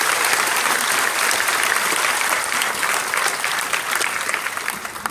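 Audience applauding, a dense patter of many hands clapping that dies away near the end, where a single low thump sounds.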